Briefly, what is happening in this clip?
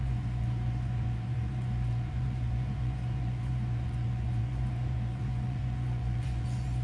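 Steady low hum with a thin, constant higher tone over it and no voice: the live stream's sound is muted, so only the hum comes through.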